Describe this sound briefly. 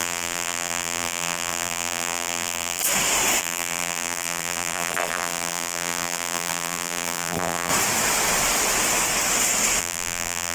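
Heavy rain falling steadily, with a handful of brief, louder taps close by.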